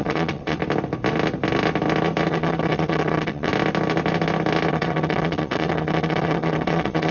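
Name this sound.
car engine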